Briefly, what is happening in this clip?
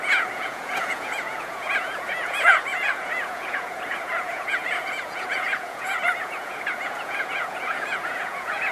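A colony of crested auklets calling, many birds at once in a dense, continuous chorus.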